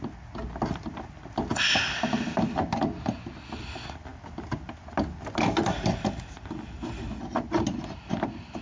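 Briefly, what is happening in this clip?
Scattered plastic clicks, knocks and rubbing as hands work behind a car's headlight housing, trying to twist out a stuck headlight bulb.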